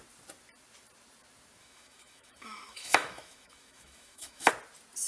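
Chef's knife cutting raw peeled pumpkin into cubes on a plastic cutting board: after a quiet stretch, a few sharp knocks of the blade striking the board, the loudest two about a second and a half apart in the second half.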